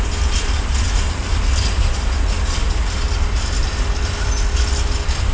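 Freight train of container-laden flat wagons rolling past: a steady low rumble of wheels on rail with irregular clicks and knocks from the wagons.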